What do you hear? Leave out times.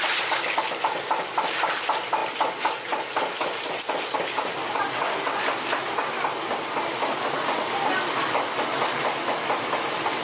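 Wet squelching and splashing from gloved hands working raw pork belly, seasoning and water in a large cooking kettle.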